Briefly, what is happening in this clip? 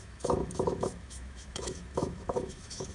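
Fingertips mixing a gritty face-scrub powder with milk in a small bowl: short scratchy rubbing strokes of the grains against the bowl, coming in several bursts.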